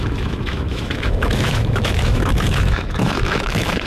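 Boots crunching and scraping on frost-covered lake ice as several people walk together, a dense stream of small crackles over a steady low rumble.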